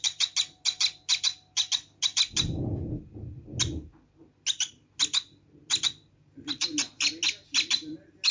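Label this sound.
lovebird chick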